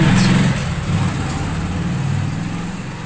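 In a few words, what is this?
vehicle engine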